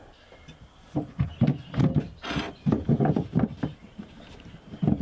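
Short, low vocal sounds from an animal in a run of bursts from about a second in, then again just before the end.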